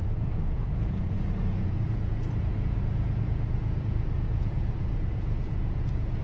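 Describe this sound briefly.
Steady low drone of a moving vehicle's engine and tyre noise, heard from inside the cab.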